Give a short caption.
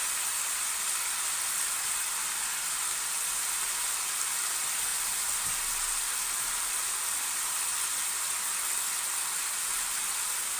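Chicken breast with chopped onion and green pepper sizzling steadily in a pan, an even hiss.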